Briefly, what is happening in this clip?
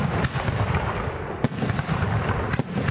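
Aerial fireworks shells bursting overhead: about eight sharp bangs at irregular intervals over a continuous dense rush of sound.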